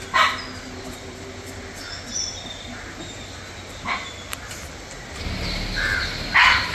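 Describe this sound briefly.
A dog barks a few short single barks, with birds chirping faintly.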